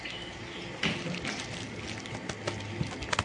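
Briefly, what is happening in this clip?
Cats eating from a plastic bowl on a tile floor: scattered light clicks and small taps from mouths and the bowl.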